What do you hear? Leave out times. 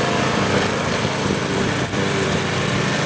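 Stiga Park front-deck ride-on mower running steadily while cutting grass: the small petrol engine holds an even pitch with the blade deck whirring, and no stop or change in revs.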